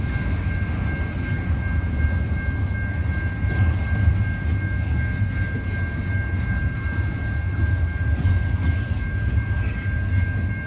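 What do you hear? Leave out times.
Double-stack intermodal well cars rolling slowly past on the rails with a steady low rumble. A steady high-pitched tone rings above it throughout.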